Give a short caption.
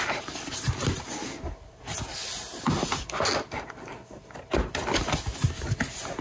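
Mounted cardboard game map boards being handled: rustling and sliding against each other and the box, with a few light taps and knocks.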